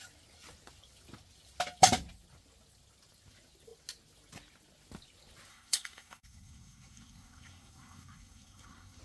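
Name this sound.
bamboo knocks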